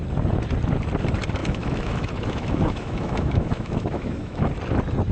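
Mountain bike riding fast down a rough trail: wind buffeting the microphone over a low tyre rumble, with irregular knocks and rattles from the bike.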